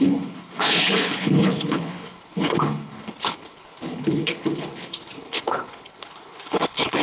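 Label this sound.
firewood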